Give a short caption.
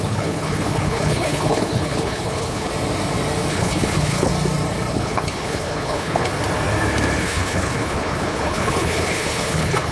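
Steady road traffic noise with a low rumble, broken by a few sharp clinks of a wire noodle strainer and chopsticks against bowls.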